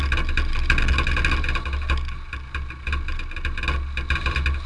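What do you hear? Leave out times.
Car driving along a gravel dirt road: a continuous loud low rumble from the car and the road surface, with engine noise under it.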